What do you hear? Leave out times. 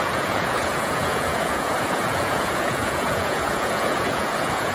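Shallow, clear mountain stream flowing over rocks.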